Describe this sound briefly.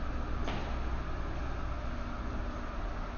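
Loud, steady rumble on an open ferry deck.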